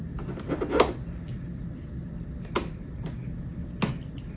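Three short sharp clicks, about a second in, near three seconds and about four seconds in, over a steady low hum.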